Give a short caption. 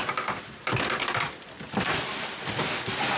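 Household goods being handled and moved: irregular knocks, thunks and the crinkle of plastic wrap, with one short squeak late on.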